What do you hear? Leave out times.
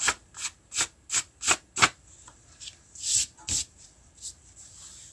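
A hand brushing eraser crumbs off drawing paper and a hardboard drawing board.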